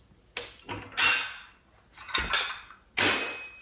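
Fine china saucers clinking against other porcelain as they are set in place: a few sharp clinks, the loudest a little over a second in, and a sharp one near the end that rings briefly.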